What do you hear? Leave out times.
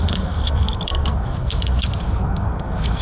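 Hands working wire and pliers around a post and branches with dry leaves: scattered small metal clicks, scrapes and leaf rustles.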